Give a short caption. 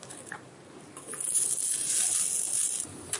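Light clinks and taps of camp cooking gear being handled: a beer-can alcohol stove set down and chopsticks working on a bare iron griddle plate.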